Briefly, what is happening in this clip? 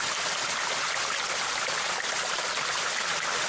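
Shallow stream babbling over rocks: a steady rush of flowing water with many small splashes and droplets.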